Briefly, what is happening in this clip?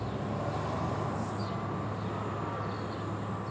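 Outdoor ambience: small birds give many short, falling, high chirps over a steady high insect buzz and a constant low hum.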